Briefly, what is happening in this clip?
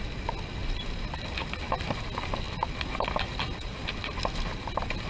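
Bicycle riding noise.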